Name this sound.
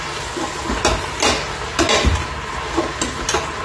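wooden spatula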